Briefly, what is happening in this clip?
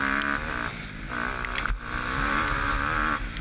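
Dirt bike engine heard from on the bike, revving up in three long pulls with the pitch rising through each and easing off between them.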